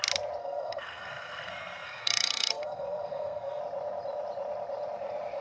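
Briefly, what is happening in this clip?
Huina radio-controlled toy excavator's small electric motors and plastic gearboxes whining steadily as the arm and bucket move.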